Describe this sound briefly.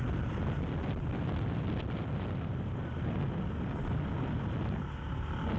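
Wind buffeting the microphone on a moving Yamaha Sniper 150 motorcycle, with its single-cylinder engine running underneath in a steady, low rush of noise.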